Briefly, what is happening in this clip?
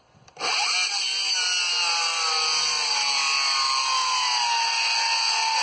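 Power saw cutting framing lumber.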